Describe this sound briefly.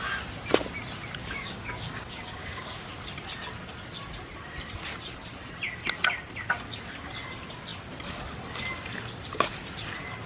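Salad being tossed by hand in a stainless steel bowl.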